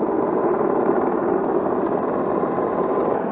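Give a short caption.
Distant Mi-26 heavy-lift helicopter, its twin turbines and rotor making a steady drone that eases slightly.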